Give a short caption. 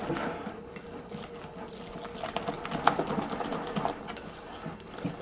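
Wire whisk beating a thick flour-and-egg batter in a glass bowl: a rapid, steady clatter of the wires stirring through the batter and against the glass, worked hard to break up the lumps.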